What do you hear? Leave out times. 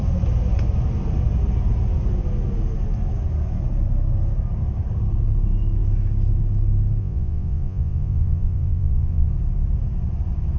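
Interior sound of a diesel bus under way: engine and road rumble, the engine note rising and falling as it pulls away and changes gear.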